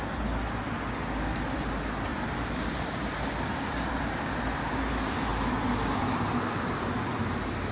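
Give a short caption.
Road traffic.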